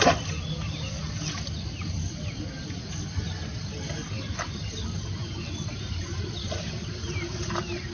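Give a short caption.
Rustling and light splashing of dogs pushing through wet, weedy vegetation.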